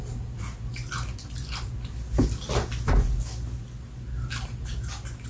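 A person chewing chips: faint crunching throughout, with a few louder crunches a little past halfway.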